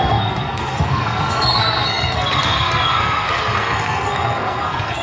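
Basketball game sounds in a gym: a ball bouncing on the court amid crowd chatter, with short high sneaker squeaks, the clearest about one and a half seconds in.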